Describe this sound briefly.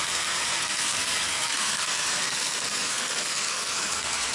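N gauge model train, a Keihan 2200 series set, running over the layout's track: a steady hiss-like rattle of wheels on rail with a faint motor whine.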